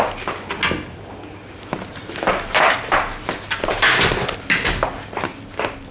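Footsteps on a hard office floor, with a door handle worked and a door shut, and rustling movement in between: a string of irregular sharp knocks and taps, with a couple of longer scuffing noises.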